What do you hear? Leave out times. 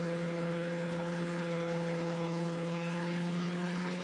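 Fiat Punto Cup rally car's engine heard from inside the cabin, held at high revs under hard acceleration. Several times the note drops sharply and climbs back, as at gear changes.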